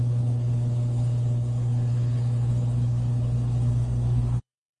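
Steady low hum with faint room hiss and no distinct crochet-hook clicks. The sound cuts out abruptly to total silence about four and a half seconds in.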